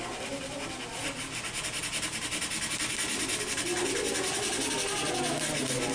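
Colored pencil rubbing back and forth on paper in quick, even strokes, pressed hard to lay down dark, bold color at a letter's edge; the scratching grows louder about halfway through.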